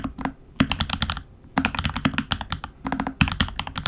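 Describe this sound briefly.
Typing on a FEKER68 mechanical keyboard with lubed Huano Iceblue switches, a Holy Panda clone with tactile stems, in Gateron housings, under Olivia-clone keycaps. A dense run of keystrokes with a few brief pauses.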